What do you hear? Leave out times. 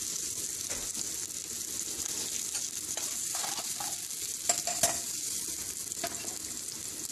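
Chopped onions sizzling in hot vegetable oil in a frying pan, a steady hiss, with a metal spoon stirring and knocking against the pan a few times.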